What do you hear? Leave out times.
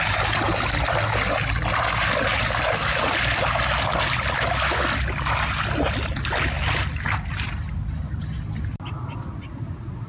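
Water splashing and sloshing as a person wades barefoot and works with their hands in shallow muddy water.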